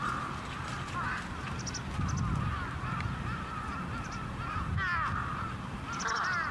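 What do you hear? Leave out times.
Several crows cawing, short arching calls that repeat and overlap.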